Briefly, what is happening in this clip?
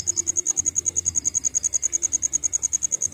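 A cricket trilling.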